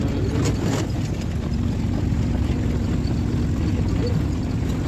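A vehicle's engine and road noise heard from inside the cabin while driving: a steady low rumble, with a couple of short knocks just under a second in.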